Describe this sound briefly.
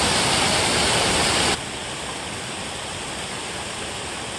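Water pouring over a low concrete weir and churning in the pool below, making a steady rushing noise.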